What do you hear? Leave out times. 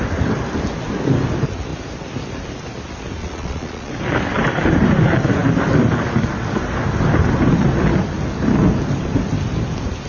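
Heavy rain pouring down during a thunderstorm, with three rolls of thunder.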